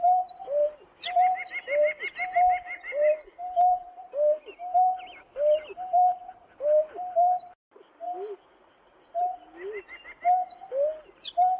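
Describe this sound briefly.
Greater painted-snipe giving its hooting call.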